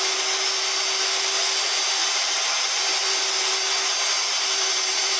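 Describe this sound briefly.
Electric diamond core drill running steadily under load, its water-fed core bit cutting a hole through a wall, with a constant motor whine.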